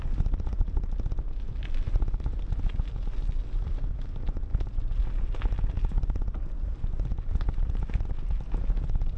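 Loud wind buffeting the microphone: a steady low rumble with dense crackling.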